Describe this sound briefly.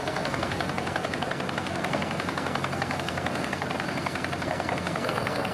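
Bucyrus-Erie 15-B cable backhoe running as it crawls on its steel tracks: a steady, rapid mechanical clatter, with a few short high squeaks.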